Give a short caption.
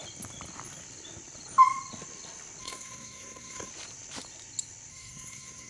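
Steady high-pitched drone of crickets and other night insects.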